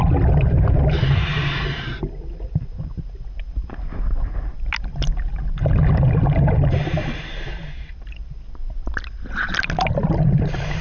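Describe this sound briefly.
Scuba diver breathing through a regulator, heard underwater.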